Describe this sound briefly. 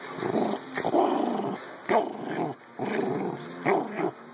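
Dogs growling in play over a stuffed toy, with a few sharp, short barks breaking in.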